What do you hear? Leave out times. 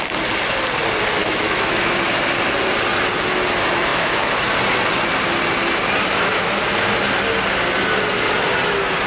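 Diesel engine of a Cat wheel loader running as it drives and manoeuvres, its pitch rising and falling with engine speed, over a steady machine rumble.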